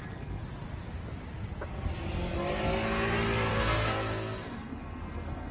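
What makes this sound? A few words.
motor scooter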